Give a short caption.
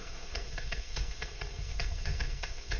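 Stylus tip tapping on a tablet's writing surface during handwriting.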